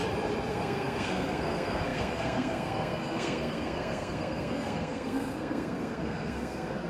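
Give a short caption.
London Underground tube train running into the platform and braking. Its motor whine falls in pitch under a dense rumble of wheels on rail, with a high steady wheel squeal.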